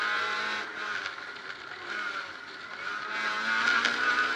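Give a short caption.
Peugeot 306 rally car at full stage speed, heard from inside the cabin: the engine revs climb and fall again over and over as the driver works through the gears, over steady tyre and road noise.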